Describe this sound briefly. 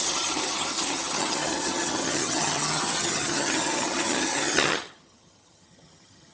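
Gas torch flame hissing steadily while heating a panhead cylinder head ahead of welding.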